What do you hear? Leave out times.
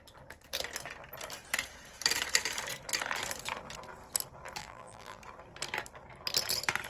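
Glass marbles clicking and clattering through a wooden marble machine, circling in a wooden funnel bowl and rattling along wire tracks.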